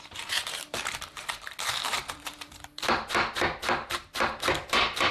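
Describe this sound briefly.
Chef's knife cutting cabbage on a wooden cutting board. A few irregular cuts trim the core.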